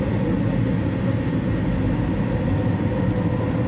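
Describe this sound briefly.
An Amtrak passenger train running at speed, heard from inside its dome car: steady wheel-and-rail noise with a faint, steady high tone over it.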